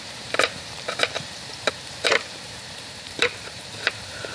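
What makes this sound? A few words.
knife chopping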